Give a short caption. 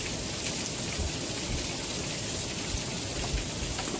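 Steady rain-like patter of water dripping from a roof: a constant hiss dotted with many small drop ticks.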